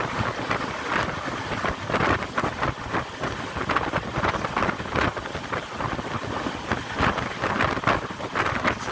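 Wind rushing and buffeting the microphone at the window of a moving train, over the train's running noise.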